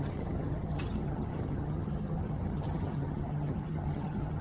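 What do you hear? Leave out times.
Wind rumbling on the microphone over a steady low engine hum from motor traffic or a passing boat.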